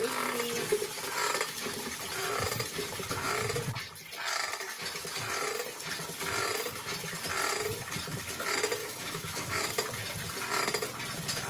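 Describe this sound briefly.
Cast-iron lever hand pump worked in a steady rhythm, each stroke of the handle sounding in turn, with water gushing from the spout into a plastic bucket.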